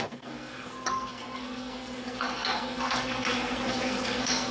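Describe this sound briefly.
HAAS TM-1 CNC mill cutting an aluminum ring with an end mill under coolant.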